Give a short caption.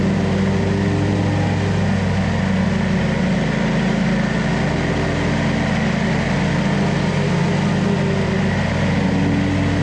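Zero-turn mower's Kohler engine running steadily while mowing grass, its note shifting slightly a few times as it turns and takes load.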